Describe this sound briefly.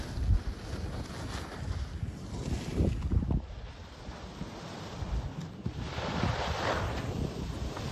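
Skis hissing as they scrape and carve across packed snow, with wind buffeting the microphone of a camera carried by a moving skier.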